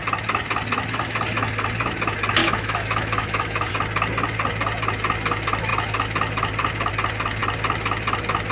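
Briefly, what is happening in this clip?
SDLG crawler excavator's diesel engine running steadily with a fast, even pulsing beat.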